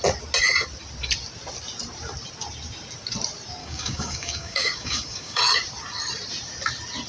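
Metal spoons clinking and scraping against a plate and a plastic bowl while eating, in scattered short taps; the loudest comes a little under five and a half seconds in.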